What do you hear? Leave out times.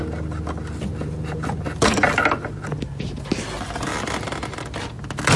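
Hands working plastic and rubber parts loose in a car's engine bay, around the dipstick tube and intake boot: irregular clicks, scrapes and knocks.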